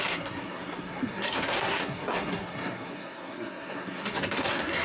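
Cabin noise of a sailing yacht under way at sea: a rushing hiss that comes and goes in bursts, with scattered small clicks and knocks.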